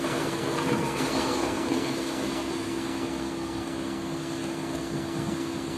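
A tuna fishing boat's engine running steadily under way, a constant low hum, over the rushing of water in the churning wake.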